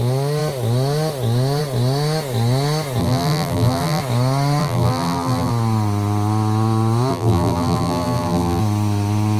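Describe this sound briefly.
A small engine running.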